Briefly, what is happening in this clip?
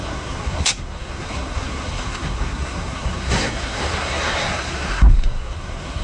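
Steady low wind rumble on the microphone, broken by a few sharp clicks and knocks from movement nearby.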